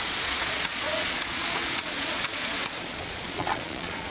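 Tteokgalbi (Korean minced-beef patties) sizzling as they cook: a steady hiss with scattered sharp pops.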